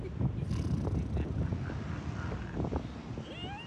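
Wind rushing over the onboard camera microphone of a Slingshot bungee-ride capsule as it swings through the air: a loud, ragged, low buffeting rumble. Near the end there are a few short high gliding vocal squeals from a rider.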